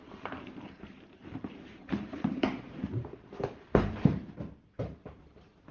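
Cardboard shoe boxes being handled: irregular rustles, scrapes and light knocks, with a heavier thump about three and a half seconds in.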